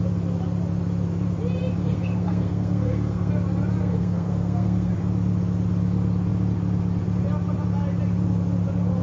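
A loud, steady low hum that never changes in pitch or level, with faint voices talking in the background.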